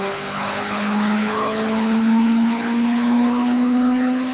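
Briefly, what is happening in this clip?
2.5-litre Millington Diamond four-cylinder race engine in a Ford Escort Mk2 rally car, running on a rolling-road dyno during ECU mapping.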